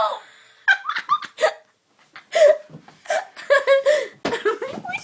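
Voices laughing and making wordless vocal noises in short spurts, with a brief pause about one and a half seconds in.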